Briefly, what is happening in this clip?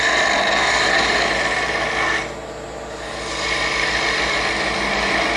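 Wood lathe spinning a small wooden knob while a hand-held turning tool cuts its profile, the shavings peeling off with a scraping hiss.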